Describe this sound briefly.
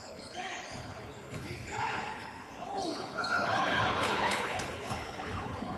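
Basketball dribbling on a hardwood gym floor during play, with voices of players and spectators in the background and the echo of a large hall.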